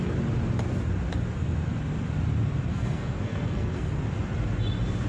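Steady low motor rumble, with two faint clicks about a second and a second in.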